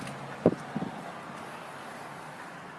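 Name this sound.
background noise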